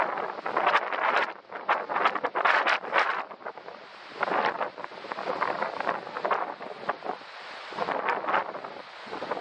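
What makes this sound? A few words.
wind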